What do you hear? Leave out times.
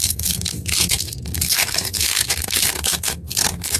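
A plastic trading card pack wrapper being torn open and crinkled.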